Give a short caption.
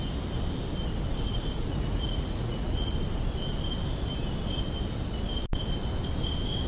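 Night insect chorus: steady high trilling with pulsing notes, over faint hiss.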